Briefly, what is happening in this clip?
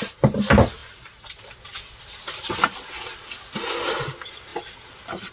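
Folding knives being handled and set down on a mat: light clicks.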